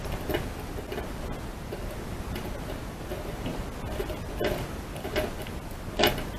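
A lock pick raking and working the pins of a lock under a tension wrench: faint, irregular small metal clicks and scrapes, with a sharper click about six seconds in.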